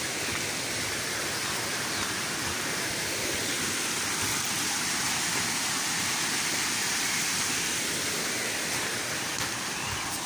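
Steady rush of a small waterfall and stream, swelling a little midway. A few footsteps near the start and a single sharp click about nine seconds in.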